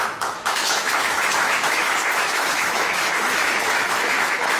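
Audience applauding. The clapping starts suddenly just after the start and holds steady.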